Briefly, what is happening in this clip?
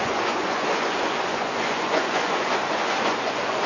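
Sea washing along the hull of an anchored container ship, a steady rushing hiss heard from the open side deck.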